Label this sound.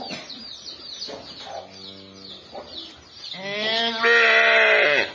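calf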